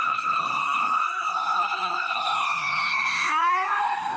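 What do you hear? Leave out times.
The sirens of a 2020 Spartan/Marion fire rescue truck responding to a call, passing close by. One siren sweeps up and down in a wail.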